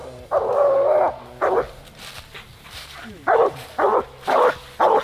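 Walker coonhound barking: short barks, a longer drawn-out call about half a second in, then a steady run of short barks about two a second. This is a hound barking treed at a raccoon up a tree.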